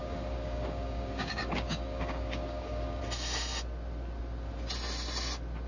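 A few light metal knocks as the steel plates are set in place, then two short bursts of MIG welding hiss and crackle, each about half a second, tacking the steel firebox plates together.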